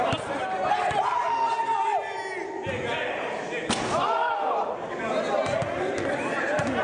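A crowd of young men shouting and calling out in a gym, with one long drawn-out shout about one and a half seconds in. About four seconds in there is a single loud bang, a basketball hitting the basket on a half-court shot, followed by more shouting.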